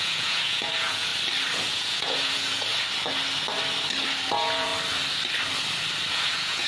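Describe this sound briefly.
Fish, shredded ginger and spring onions sizzling steadily in hot oil in a metal pan, with a metal spatula stirring and scraping and now and then knocking against the pan.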